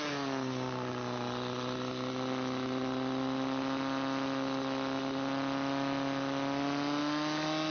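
Portable fire pump engine running hard at high revs while it pumps water through the attack hoses. Its pitch dips and recovers right at the start as the pump takes load, then holds steady and creeps slightly higher.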